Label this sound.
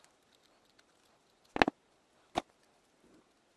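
hand tools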